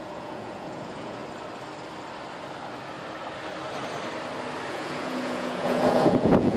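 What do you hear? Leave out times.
Sandstorm wind rushing steadily and slowly building.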